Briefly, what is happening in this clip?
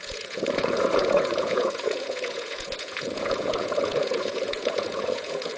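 Scuba diver's regulator breathing, heard underwater.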